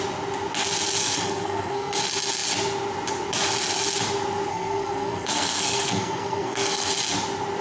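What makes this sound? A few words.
arc welder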